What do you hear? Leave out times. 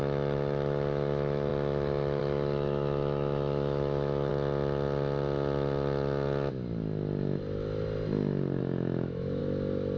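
Honda Beat scooter's single-cylinder engine through an aftermarket WRC 'mber' racing exhaust, heard from the rider's seat. It runs steadily at cruising speed.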